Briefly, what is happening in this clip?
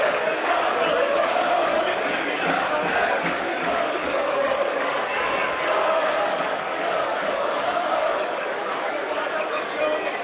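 Ice hockey arena crowd: a steady din of many voices from the stands.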